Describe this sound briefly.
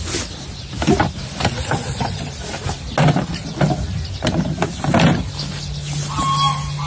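Sharp wooden knocks and clatter from a homemade chipboard hay press as its latches and side wall are worked open.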